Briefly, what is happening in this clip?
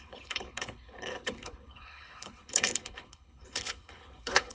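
Small metal hardware (bolt, nut and washer) clicking and scraping against an aluminum jon boat's bow gunwale as it is fumbled into an awkward corner by hand.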